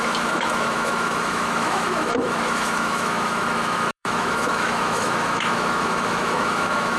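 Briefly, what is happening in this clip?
Steady hum of a high-pressure drain jetter's pump motor running, with a few short knocks and clicks of hose and gear being handled.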